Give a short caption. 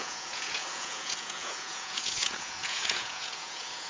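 Handheld vacuum cleaner running with a steady hiss and whine while it sucks up coins and flat glass gems from carpet: frequent clicks and rattles as pieces clatter into the nozzle.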